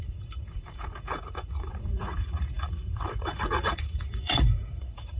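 Cardstock and paper being handled on a craft mat: light scratching, rubbing and small clicks, with one louder knock about four and a half seconds in.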